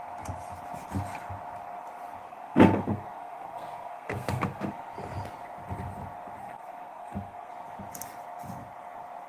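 Handling clunks from a homemade anchor winch's plastic spool and metal shaft as its parts are fitted together by hand: one sharp knock about two and a half seconds in, then a cluster of clicks and clunks a second or two later, over a steady faint hum.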